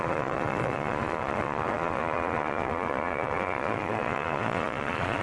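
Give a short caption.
Airbus A380's four jet engines passing low on approach over the runway.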